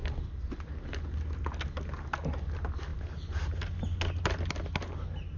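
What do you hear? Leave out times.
Scattered light clicks and knocks as a hand presses on and handles a freshly locked downtube battery in its cradle on an e-bike frame, over a low steady rumble.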